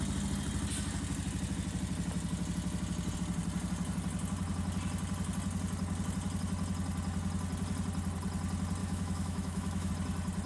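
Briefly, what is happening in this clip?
2019 Can-Am Outlander ATV engine idling steadily.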